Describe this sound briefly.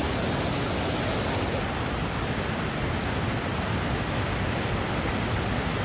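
A small waterfall and rapids rushing over granite rocks: a loud, steady roar of falling water.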